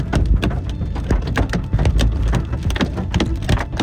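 Hailstones pelting a moving vehicle in many irregular clicks and knocks, over the low rumble of the car driving on a hail-covered road.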